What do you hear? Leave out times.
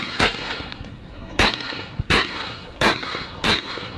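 Pistol shots fired in quick strings.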